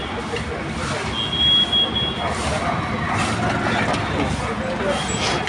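Street traffic rumbling steadily, with people talking in the background; a thin high tone sounds for about a second, about one and a half seconds in.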